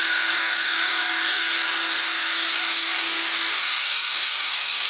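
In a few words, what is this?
jigsaw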